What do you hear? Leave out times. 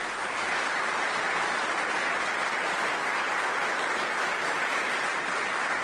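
Audience applause.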